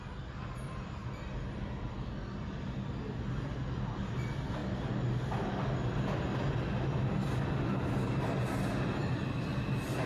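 New York City IRT subway train running through the station, a steady low rumble that grows gradually louder, with high-pitched wheel squeal near the end.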